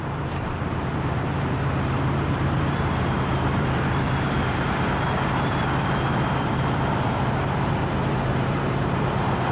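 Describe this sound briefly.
CP Rail intermodal train's diesel locomotives working along the far shore of the lake, a steady low drone throughout.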